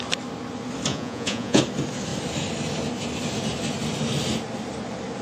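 Drywall being cut open by hand: a few sharp knocks as the tool is driven into the board, the loudest about two seconds in, then a stretch of rasping as it cuts, over a steady background hum.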